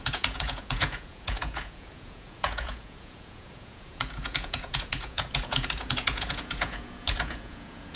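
Typing on a computer keyboard: quick runs of keystrokes broken by short pauses, with a longer unbroken run in the second half.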